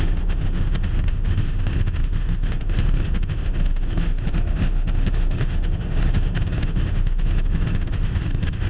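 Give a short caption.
A car driving fast around an oval track: steady engine and road noise, with wind rushing over a microphone mounted outside on the car's trunk.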